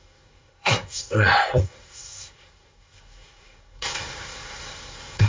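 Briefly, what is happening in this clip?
Gaming chair parts being handled while the seat and back are lifted onto the base.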